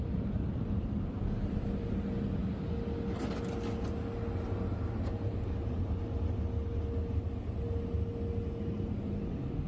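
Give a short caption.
Tommy and AVW car wash dryer blowers blasting air over the car, heard from inside the cabin: a loud, steady rush with a low rumble and a constant hum.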